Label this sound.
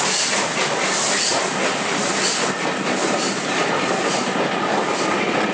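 steam locomotive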